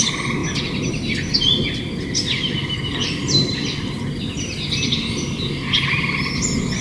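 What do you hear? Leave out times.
Several birds calling outdoors: many short, repeated chirps and twitters throughout, over a faint low steady hum.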